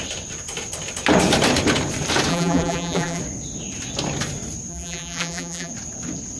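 Rabbits shuffling and hopping in hay on a wire hutch floor: a rustling scuffle a little over half a second in that fades over the next two seconds, then scattered light scrapes and clicks.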